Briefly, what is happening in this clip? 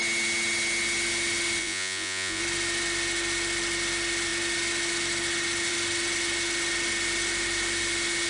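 Electric radio-control scale helicopter heard from a camera inside its cockpit in flight: a steady motor and drive-gear whine holding one pitch over rotor and wind noise.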